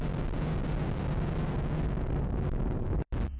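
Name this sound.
noise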